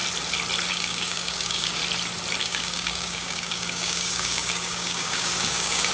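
Pork chops sizzling in shallow hot vegetable oil in a frying pan: a steady hiss with fine crackling, over a faint steady hum.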